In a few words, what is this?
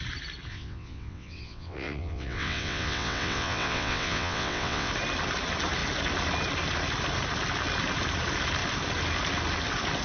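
hose water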